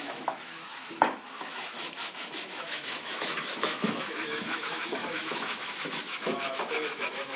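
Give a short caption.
Hand sanding of small wooden pieces with sandpaper by several people at once: a busy, rapid back-and-forth scratching, with a few sharp knocks of wood on the table.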